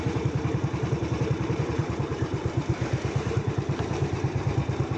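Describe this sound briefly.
Small outrigger fishing boat's engine running steadily under way, loud, with a fast, even pulse.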